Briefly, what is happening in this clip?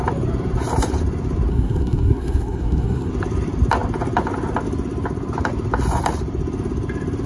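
Hockey stick blade and puck clacking and scraping on a plastic shooting pad in sharp, irregular clicks, over a steady low background rumble.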